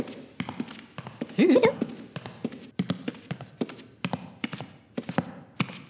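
Irregular light clicking footsteps, like hard soles approaching, with one short squeaky up-and-down character call about one and a half seconds in.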